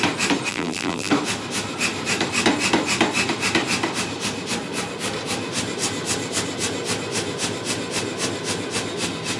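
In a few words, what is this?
power hammer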